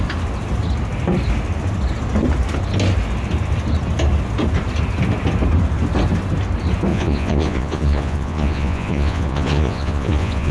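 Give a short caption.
Bicycle rolling along a wooden plank boardwalk, its tyres and frame knocking and rattling irregularly over the boards, over a steady low rumble.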